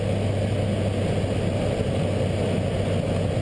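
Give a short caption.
Steady drone of a propeller airplane's engines and propellers heard inside the cockpit as it descends toward landing.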